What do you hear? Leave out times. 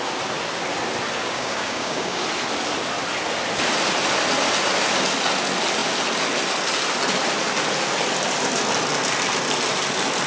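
Water pouring in through the roof of a canal tunnel and splashing into the canal below.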